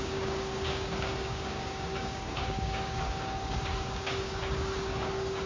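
Automatic soft-cloth tunnel car wash running: spinning cloth brushes slap against a car in irregular strokes, over a steady hum from the wash machinery.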